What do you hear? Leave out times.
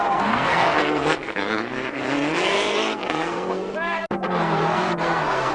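Lancia Delta Group A rally car's turbocharged four-cylinder engine revving hard at full load, its pitch climbing and dropping again and again through gear changes and lifts, over tyre and road noise.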